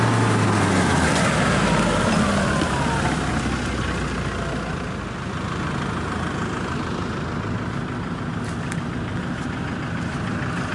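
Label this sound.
4x4 engine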